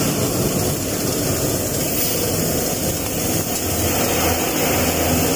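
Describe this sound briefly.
Electric arc welding an overhead butt joint in steel plate: the arc gives a steady, unbroken hiss.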